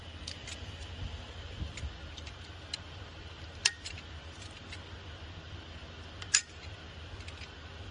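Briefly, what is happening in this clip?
A handful of sharp clicks and taps, scattered through, from handling a metal storage bracket and peeling and fitting its adhesive-taped backing, over a steady low hum.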